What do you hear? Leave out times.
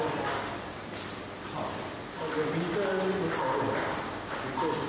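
Indistinct voices talking in a large hall, with a few short light knocks.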